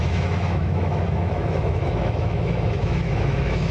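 Death metal band playing live: a steady, bass-heavy wall of distorted bass guitar, electric guitars and drums, recorded loud and muddy.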